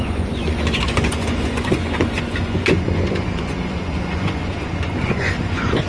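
Light clicking and tapping of a French bulldog's claws on wooden deck boards as it walks, with a cluster of small clicks about half a second in and one sharper click about two and a half seconds in.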